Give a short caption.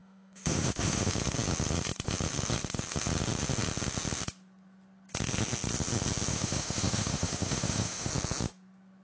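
MIG welder arc crackling and hissing in bursts as a steel tubing joint is welded.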